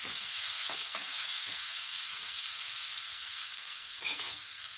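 Mustard seeds, shallots, chillies and freshly added curry leaves sizzling in hot rice bran oil in an aluminium wok, stirred with a metal spoon. The sizzle is loudest at first and eases off gradually, with a single sharp metal clink about four seconds in.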